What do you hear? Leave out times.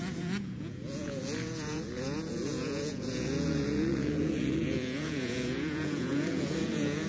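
Motocross dirt bike engines revving up and down under throttle, several at once, with the pitch rising and falling as the riders work over the track.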